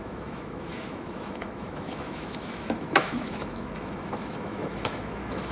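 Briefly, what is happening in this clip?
Paper envelopes being handled and sorted by hand: scattered light flicks, taps and rustles of paper as envelopes are picked up and laid down.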